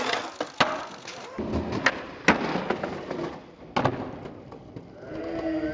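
Skateboard rolling and grinding along a brick ledge, with several sharp clacks of the board popping and landing. Near the end comes a long, drawn-out shout.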